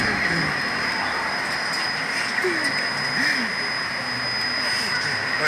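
Steady rush of wind over the onboard camera microphone of a Slingshot reverse-bungee ride capsule in flight, with a couple of brief faint vocal sounds from the riders in the middle and a voice starting near the end.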